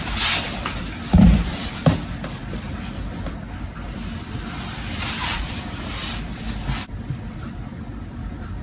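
A hand-pump spray bottle gives two short squirts of mist onto fresh pasta dough, then there is a thump and a lighter knock, the bottle being set down on the countertop. After that come faint rubbing and shuffling sounds as hands fold the pasta sheet over the filling.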